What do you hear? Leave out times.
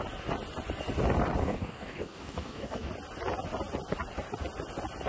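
Wind buffeting a phone microphone in gusts, over the running of police motorcycle and car engines.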